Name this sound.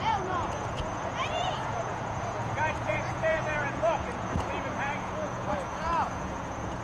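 voices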